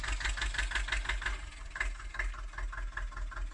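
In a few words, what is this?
tractor engine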